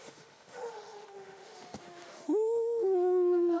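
A dog howling: a faint, slowly falling howl, then a louder, long, steady howl starting about two and a half seconds in and lasting over a second.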